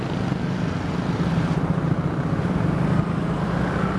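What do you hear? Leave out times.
Road traffic of motorcycles and cars running over a railway level crossing, a steady engine hum throughout.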